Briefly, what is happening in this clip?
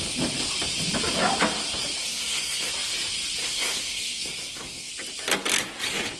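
Cordless electric ratchet running off the headlight mounting bolts in several short bursts of rapid clicking.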